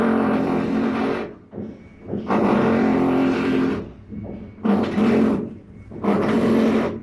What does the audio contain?
Sound effects > Other mechanisms, engines, machines
Heavy drilling and hammering works in apt. Zone 1
Three neighboring apartments decided to remodel simultaneously, and far from being angry, I decided to record a few minutes of the torture and share it with all of you, sonic nerds of the world. Perhaps the annoyance that will accompany me for a month will be useful to someone who needs this for a project. The package includes three zones: the hammering zone, the drilling zone, and an intermediate zone where both fight equally to drive the other neighbors crazy. Enjoy the horror.
constructing, remodel, drilling, hammering, tools, demolition